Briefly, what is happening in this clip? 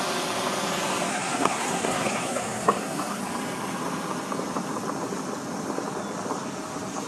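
Quadcopter drone's propellers and motors whining steadily as it climbs away, the hum slowly fading with height.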